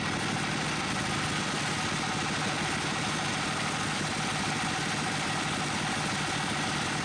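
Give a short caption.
Bandsaw mill running with a steady machine drone.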